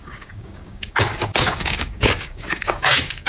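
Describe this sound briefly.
Hands handling paperboard product boxes and plastic skincare tubes: an irregular run of crisp clicks, taps and rustles as boxes are opened, turned over and set down.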